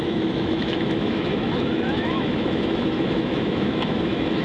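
Jet airliner's engines heard from inside the cabin: a loud, steady rush of noise with a steady hum as the plane moves onto the runway.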